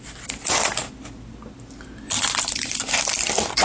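Snack packages, crinkly plastic wrappers and cardboard boxes, rustling and crinkling as they are handled and packed back into a box: a short burst about half a second in, then a longer stretch of crinkling in the second half.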